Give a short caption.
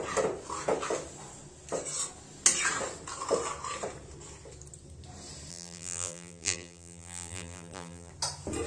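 Metal spatula scraping and clinking against a metal kadhai while stirring peas and potatoes in wet masala, with sharp knocks against the pan several times.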